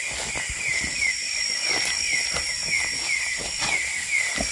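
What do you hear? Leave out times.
Night insects calling.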